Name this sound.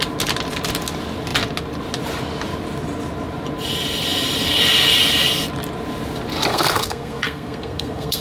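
pouring flour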